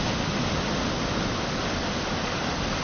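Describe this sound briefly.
Sea surf.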